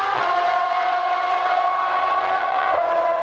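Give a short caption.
Formula One car's high-revving V8 engine worked hard while the car spins in tyre smoke, its pitch wavering up and down.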